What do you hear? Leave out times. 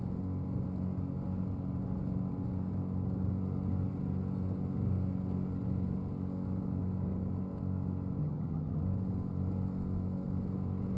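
Small boat's outboard motor running steadily underway at a slow cruise, a constant engine hum.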